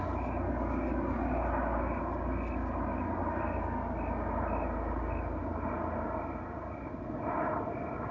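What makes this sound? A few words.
helicopter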